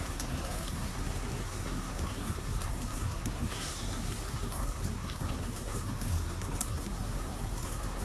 Avenue Duluth O, Montréal, QC, Canada - Santropol garden
Recorded with a H4n in stereo mode, take from the garden of the Santropol restaurant.
Drums from the Mont Royal.
Fountain in the garden.
Trafic.
People talking and passing by.
Dishes.